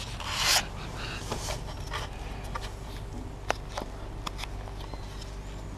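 Close-up handling noise of a small camera held by a child: soft rustles and scattered sharp clicks and taps, the loudest a breathy rustle about half a second in, over a low steady hum.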